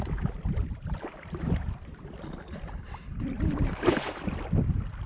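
A hooked pike thrashing and splashing at the water's surface close to shore as it is played in. The loudest splash comes about four seconds in, over a steady low rumble.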